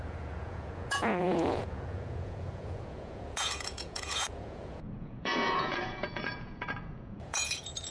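Darts hitting a ceramic plate and shattering it: a sharp burst of cracking and clinking about three seconds in, ringing clinks of shards a little later, and another sharp burst near the end. A short, loud pitched sound about half a second in comes before the breaking.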